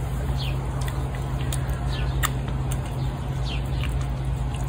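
A tabby cat eating shredded wet cat food from a plate, with soft chewing clicks. Faint short falling chirps come every second or so over a steady low hum.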